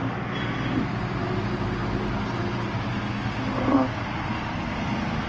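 Spirit box scanning through radio stations: a steady hiss of static with a short voice-like fragment about four seconds in.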